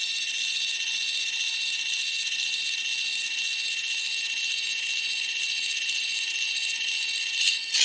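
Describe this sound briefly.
Zoemini pocket Zink photo printer whirring steadily at a high pitch as it feeds the sheet through while printing.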